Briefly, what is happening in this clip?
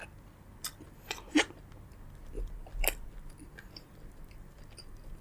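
Close-miked eating of seafood boil.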